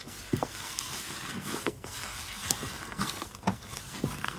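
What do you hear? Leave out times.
Hands poking, pressing and kneading slime, a dense run of sticky crackles, pops and clicks.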